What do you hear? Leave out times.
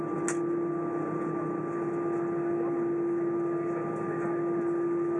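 Steady cabin noise inside an Airbus A320 standing on the ground.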